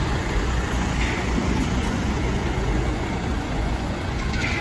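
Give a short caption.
Street ambience.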